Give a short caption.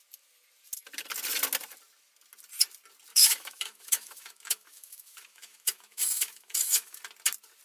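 Irregular clicks, taps, rattles and scraping of hands-on drywall work as a ceiling sheet is positioned on a drywall lift.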